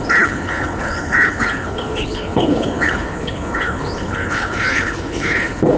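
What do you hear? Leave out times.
Crows cawing repeatedly.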